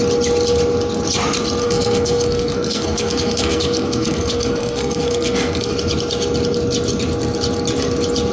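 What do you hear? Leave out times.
Plastic inoculating loop stirring and scraping inside a glass test tube of liquid, a run of faint ticks and rubs as bacterial colonies are emulsified into a suspension. A steady mid-pitched hum runs underneath.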